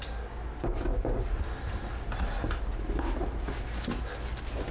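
A parcel being opened and its packaging handled by hand: a string of sharp clicks and knocks, most of them in the first three or so seconds, with rustling between them, over a steady low hum.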